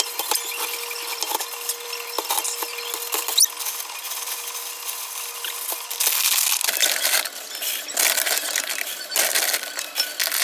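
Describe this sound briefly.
Plastic bags crinkling and rustling as kimchi fried rice is portioned.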